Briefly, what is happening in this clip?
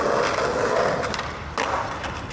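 Skateboard wheels rolling over pavement, with several sharp clacks of the board being popped and landed.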